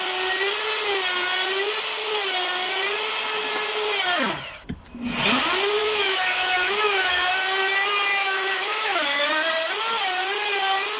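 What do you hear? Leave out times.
Electric router running at high speed as it trims the veneer skin of a hollow-core door flush with the edge, its pitch wavering as it cuts.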